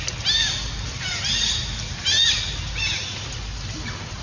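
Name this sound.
bird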